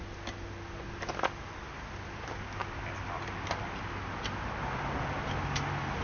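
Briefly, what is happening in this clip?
A road vehicle's engine passes.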